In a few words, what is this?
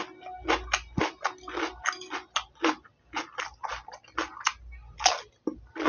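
chewing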